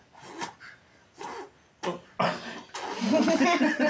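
A toddler blows out several short puffs of breath and then gives a sharp cough, imitating someone smoking a beedi. Voices chuckle near the end.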